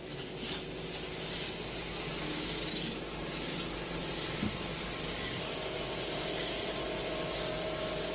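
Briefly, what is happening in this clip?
Hand chisel cutting a spinning wooden blank on a belt-driven wood lathe: a rough, continuous scraping rasp in uneven strokes, over a steady hum from the lathe's drive.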